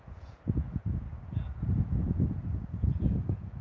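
Wind buffeting the microphone in uneven gusts, a loud low rumble that starts about a second in and dies down near the end.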